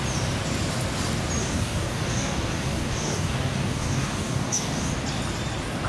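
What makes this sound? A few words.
ambience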